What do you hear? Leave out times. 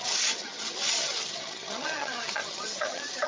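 Gopchang (pork intestines) frying and sizzling on a hot griddle, with metal utensils scraping and clacking against it in quick, irregular strokes as it is stirred.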